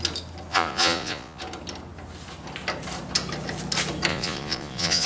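Metal knocks, clinks and scrapes as a differential carrier with its ring gear is worked into a Chrysler 9.25 rear axle housing by hand. Two sharp knocks come about three quarters of a second and a second in, then a run of lighter clicks and taps, over a steady low hum.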